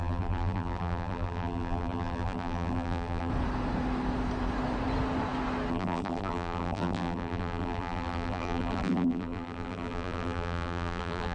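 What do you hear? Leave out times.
Road traffic on a multi-lane city road: the engines and tyres of passing vehicles.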